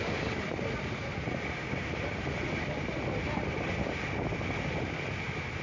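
Steady rumble of a river passenger launch running underway, with a constant high whine and wind on the microphone.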